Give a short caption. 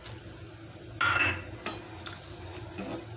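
Metal spatula scraping and knocking against the pan while stirring dal, in several separate strokes.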